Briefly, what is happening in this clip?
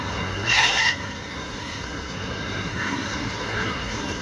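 Wind on the microphone and road noise while riding a bicycle.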